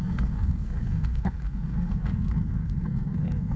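Low rumble of wind and road vibration on a bicycle-mounted action camera as the bike pulls away and picks up speed, with scattered light clicks.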